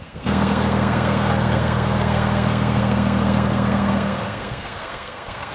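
A steady low engine hum with a rushing noise over it, starting abruptly about half a second in; near the end the hum cuts off and the rushing fades away.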